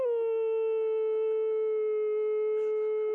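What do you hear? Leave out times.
A dog howling: a short whining call.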